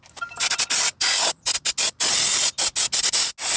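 Aerosol cleaner hissing from a spray can aimed into a GY6 scooter's open CVT transmission case. It starts as a rapid run of short squirts, then comes in several longer sprays of about half a second each.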